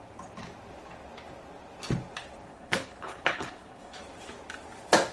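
A scattered series of clicks and knocks from a phone and tools being handled on a workbench, the loudest near the end.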